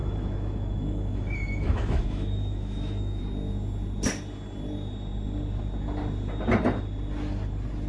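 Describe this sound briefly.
Steady low hum of a Newag 19WE electric multiple unit standing at a platform, with a few sharp knocks and clunks of its sliding doors closing before departure.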